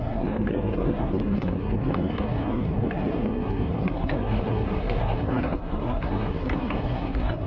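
Wind buffeting the microphone of a mountain biker's ride camera, a loud steady rush, with scattered sharp clicks and rattles from the bike.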